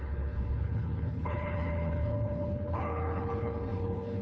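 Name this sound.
church bell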